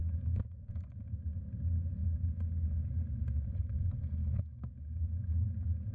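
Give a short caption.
Steady low rumble of wind and road vibration picked up by a handlebar-mounted camera on a moving bicycle, with a few brief knocks from bumps.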